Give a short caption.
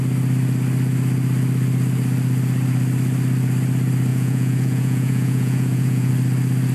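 Towboat engine running at a steady low towing speed of about 10–11 mph, an even, deep hum that does not change.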